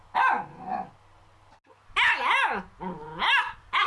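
A puppy yapping: short, high barks in quick runs, the pitch of each falling away, with a pause of about a second after the first few.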